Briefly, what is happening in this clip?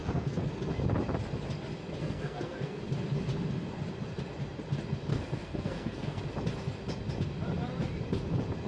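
Passenger train coach running at speed, heard from its open doorway: a steady rumble of wheels on rail with irregular clacks over the rail joints throughout.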